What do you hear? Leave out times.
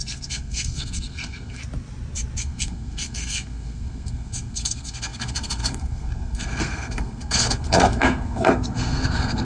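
Ohuhu alcohol markers scratching across paper in short scribbled strokes, faint.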